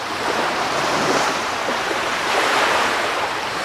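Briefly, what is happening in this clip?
Surf on a sandy shore: waves breaking and washing up the beach.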